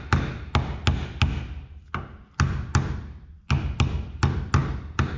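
Hammer tapping an old bearing used as a driver, seating a new press-fit ball bearing into a John Deere mower deck spindle housing: sharp repeated metal taps, about three a second with a couple of short pauses. The blows are worked around the bearing's edge to keep it going in straight, and it is going in easily.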